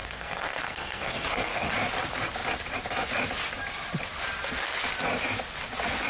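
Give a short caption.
Dry bamboo stems and leaves rustling and crackling with irregular clicks and snaps as a bamboo clump is pushed through and handled, over a steady high hiss.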